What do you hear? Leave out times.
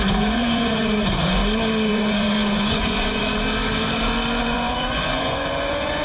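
Formula Gloria's 1000 cc Yamaha engine at racing speed, heard from the cockpit. Its note rises and falls with acceleration and braking.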